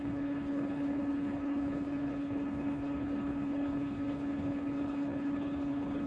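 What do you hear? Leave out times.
Steady cabin drone of an Airbus A321-211's CFM56 turbofan engines running at a constant setting: an unchanging low hum with many higher steady tones over a rushing hiss.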